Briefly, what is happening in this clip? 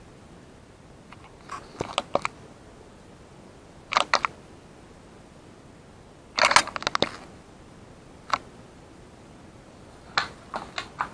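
Hands handling a steelbook Blu-ray case: scattered clicks, taps and light rustles.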